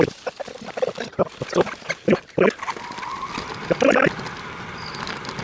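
Fast-forwarded outdoor audio from an e-bike ride: short, squeaky bursts of sped-up voices come in quick succession, with the loudest burst near the end.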